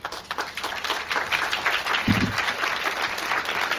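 Audience applauding: a steady patter of many hands clapping, with a brief low sound about two seconds in.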